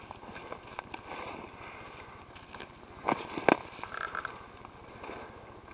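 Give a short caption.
Footsteps through forest undergrowth.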